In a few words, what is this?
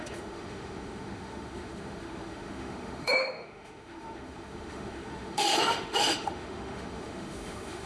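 cocktail shaker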